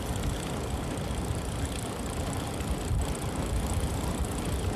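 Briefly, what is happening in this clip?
Riding noise from a Brompton folding bicycle on a wet country road: a steady hiss of tyres and air.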